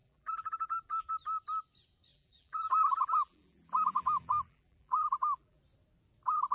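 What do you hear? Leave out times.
Zebra dove (perkutut) cooing.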